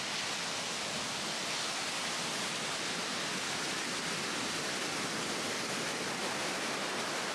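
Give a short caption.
Sea surf breaking on the beach.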